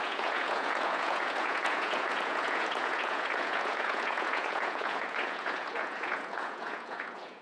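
Audience applauding, many hands clapping together, dying away over the last couple of seconds.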